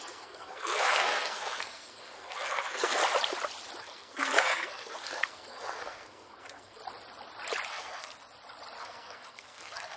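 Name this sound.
waves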